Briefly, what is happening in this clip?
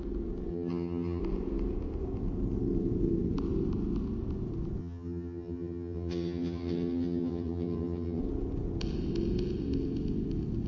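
A steady low throbbing hum.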